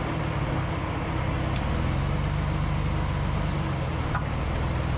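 2005 Jeep Liberty KJ running steadily in first gear with its automatic transmission, crawling along a dirt trail: a low, even engine drone with a rush of road noise over it.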